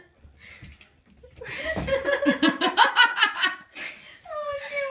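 A person laughing hard in a quick run of short bursts, followed by a long drawn-out vocal sound falling in pitch near the end.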